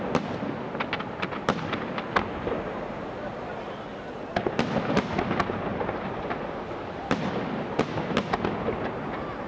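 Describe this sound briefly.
Aerial fireworks display: a dense, continuous run of shell bursts and crackle.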